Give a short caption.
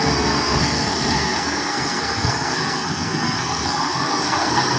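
Hydraulic excavator working.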